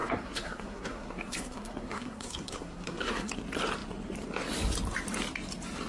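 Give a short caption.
A cat biting and chewing fresh lettuce leaves: faint, irregular crunches.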